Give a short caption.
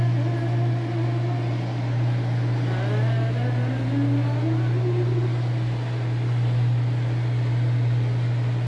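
Bathtub faucet running into a filling whirlpool tub over a loud, steady low hum, with a person's voice heard at times.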